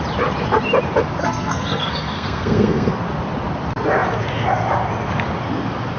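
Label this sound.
dog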